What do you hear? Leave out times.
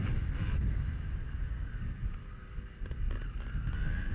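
A pre-1985 motocross bike's engine, heard from a helmet camera while racing on a dirt track, revving and easing off with the throttle, with heavy wind buffeting on the microphone.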